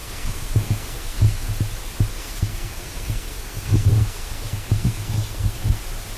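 Low, muffled thumps at an uneven rate, several a second, over a steady low rumble: the handling and footstep noise of a camera carried by someone walking.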